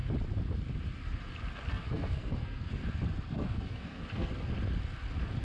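Wind buffeting the microphone of a bicycle-mounted camera while riding, a steady rushing with uneven low gusts.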